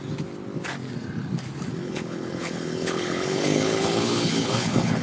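Dirt bike engine revving up and easing off as the bike rides over the track, getting louder as it comes closer.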